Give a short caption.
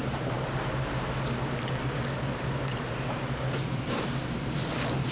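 Gloved hands dipping croquette dough balls into a steel bowl of wet batter and pressing them into breadcrumbs: soft squelching and crumb rustling with scattered small ticks and a couple of sharp knocks.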